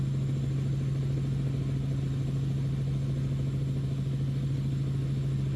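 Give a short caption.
Helicopter in steady flight: a loud, steady drone of engine and rotor, with one strong low hum that does not change.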